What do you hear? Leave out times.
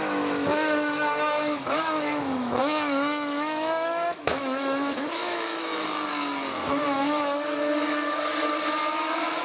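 BMW M3 race car's engine at full throttle, its pitch climbing and dropping back again and again as it changes gear.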